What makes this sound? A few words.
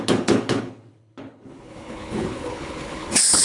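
hammer and welder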